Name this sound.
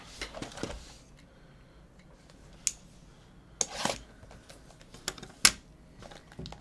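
plastic wrap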